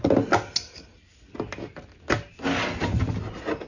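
Utility knife blade scraping and trimming the plastic edge of a freshly drilled hole in a plastic gas can, in short irregular scrapes and clicks, with a brief pause about a second in.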